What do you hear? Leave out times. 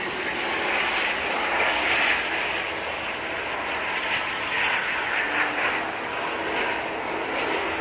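Lion Air Boeing 737 jet engines on landing approach, growing louder to touchdown on a wet runway.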